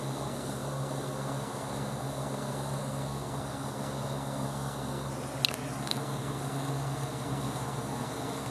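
A steady low mechanical hum from the machine shop. A little over halfway through there is a single sharp metallic clink, with a fainter one just after, as a steel tool holder is handled at the lathe's quick-change tool post while a parting-off blade is set up.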